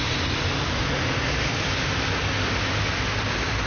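Steady city street traffic noise, a low rumble under an even hiss, with no single event standing out.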